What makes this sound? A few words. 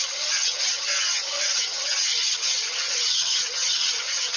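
angle grinder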